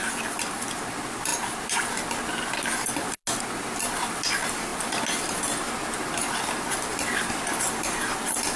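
Metal spoon stirring yogurt, milk and sugar in a glass bowl, clinking irregularly against the glass as the sugar is mixed in to dissolve. The sound drops out for an instant a little past two and a half seconds in.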